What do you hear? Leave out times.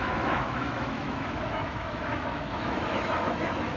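F-16 fighter jet in a display flight, its jet engine heard as a steady, even rush of noise.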